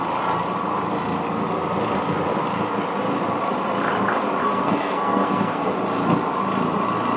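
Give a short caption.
Oreck Orbiter orbital floor machine running steadily as its bonnet pad scrubs across carpet, a constant motor drone.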